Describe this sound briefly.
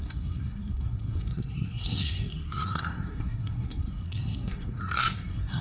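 Cats crunching and chewing dry kibble off a paved floor, with small clicks of the pellets, over a steady low rumble.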